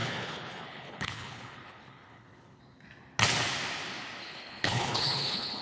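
A volleyball being struck in passes, sets and a spike, four sharp smacks that ring on in a large hall. The loudest comes about three seconds in, at the jump hit. Short high squeaks sound between the hits.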